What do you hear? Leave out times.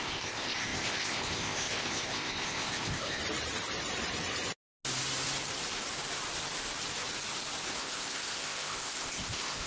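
Steady rushing water noise of floodwater.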